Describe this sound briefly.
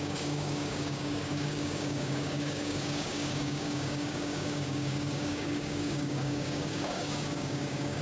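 WD-5500 automatic board-spraying machine running: a steady mechanical hum with an even low drone over a constant hiss.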